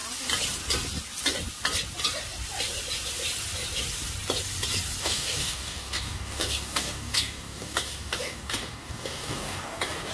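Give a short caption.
Metal spatula scraping and clinking against a wok in quick, irregular strokes as noodles and egg are stir-fried, over a steady sizzle of frying.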